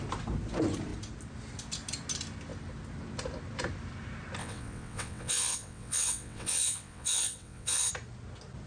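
Hand ratchet clicking as it snugs up the airbag cover bolts behind a steering wheel, in five short bursts about half a second apart in the second half, after a couple of knocks near the start.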